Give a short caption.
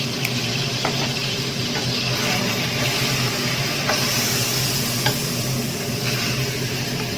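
Pieces of meat sizzling with spices in a stainless steel pot as they are stirred with a wooden spoon, with a few sharp knocks of the spoon against the pot.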